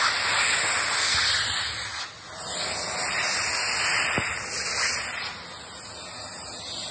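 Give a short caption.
Stick vacuum cleaner running as its brush head is worked over fabric sofa upholstery.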